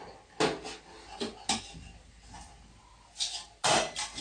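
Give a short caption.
Metal chopsticks clinking and scraping against stainless steel bowls and a tray as a pan-fried pancake is cut up and food is picked at: a string of irregular sharp clicks.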